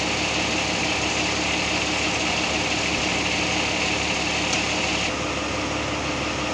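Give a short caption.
A vehicle engine idling steadily under a constant hiss.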